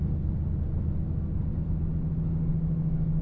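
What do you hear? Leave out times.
Cabin running sound of a KiHa 54 diesel railcar, its twin Niigata DMF13HS diesel engines droning steadily under load as it climbs a grade at about 60 km/h, with a few faint clicks from the running gear.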